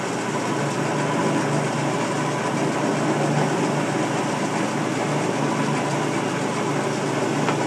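South Bend engine lathe running steadily under power: its electric motor and gear train give an even mechanical hum.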